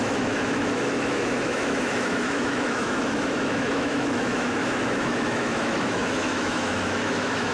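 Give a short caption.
Heavy diesel engines of a Caterpillar 992C wheel loader and a Cat 777 haul truck running loud and steady. The engine note rises and falls as the loader dumps, reverses and drives its bucket into the rock pile.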